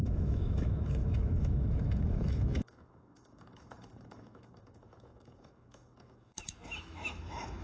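Steady low rumble of car road noise that cuts off about three seconds in, giving way to soft tapping on a laptop keyboard. Near the end come two sharp clicks, followed by a light outdoor background.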